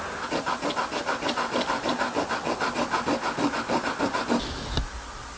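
Rapid back-and-forth scraping strokes, about six a second, stopping at about four and a half seconds; a single knock about five seconds in.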